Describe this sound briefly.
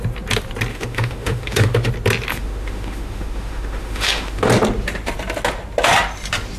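Light plastic clicks and taps from hands and a screwdriver working on an ASUS Strix GTX 1080 graphics card's fan and plastic shroud during disassembly.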